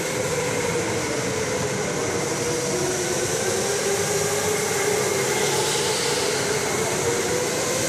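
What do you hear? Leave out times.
Several electric go-karts running at once, their motor whines overlapping and gliding up and down in pitch as they speed up and slow down around the track, over a steady hiss.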